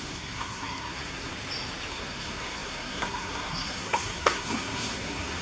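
Outdoor tree-canopy ambience: a steady low background noise with a few short, high chirps, and two sharp clicks close together about four seconds in.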